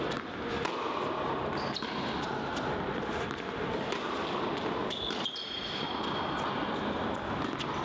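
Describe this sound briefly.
Tennis rally in a large indoor tennis hall: repeated sharp knocks of racket strikes and ball bounces over a steady background of voices and hall noise.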